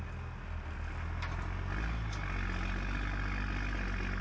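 Big plow truck's engine running under load, picking up in revs and growing louder about two seconds in, with two sharp clicks in between.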